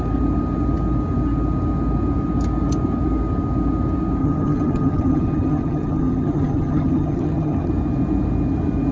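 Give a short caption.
Boeing 757-300 jet engine and airflow noise heard inside the cabin from a window seat beside the engine, a steady low rush with a thin steady whine.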